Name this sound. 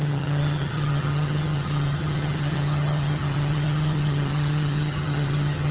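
sawmill engine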